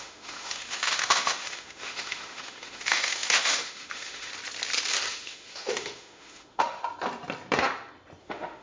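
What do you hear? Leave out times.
Crisp lettuce leaves being torn and crumpled by hand over a plastic salad spinner, an irregular run of crunching, crinkling rips.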